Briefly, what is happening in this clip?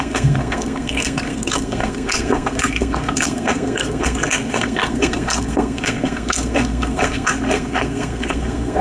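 Close-miked eating: crunchy bites and wet chewing of napa cabbage kimchi, a seaweed-wrapped rice ball and a sausage.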